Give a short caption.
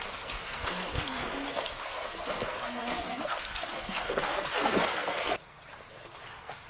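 Water sloshing and splashing as people wade through a shallow creek, with irregular splashes over a steady hiss.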